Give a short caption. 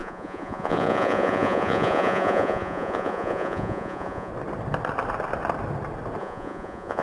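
Distant gunfire from street clashes.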